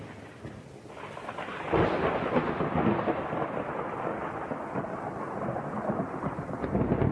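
Thunderstorm: thunder rumbling over steady rain, with a new roll of thunder breaking about two seconds in.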